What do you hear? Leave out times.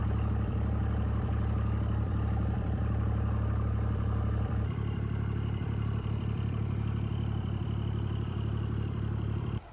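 A boat's inboard engine running steadily at idle, driving a stern drive, with cooling water spraying out beside the drive into the water.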